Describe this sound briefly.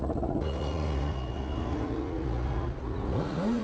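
Motorcycle engine running while riding.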